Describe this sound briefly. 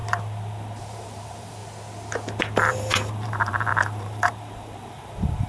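Handling noise on the camera: a steady low hum with several sharp clicks and knocks, two of them loud, and short whirring stretches while the lens zooms in.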